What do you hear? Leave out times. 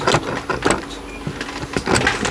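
Handling noise as a camera is moved, propped and equipment is set down on old wooden stairs: a string of irregular sharp knocks and clicks.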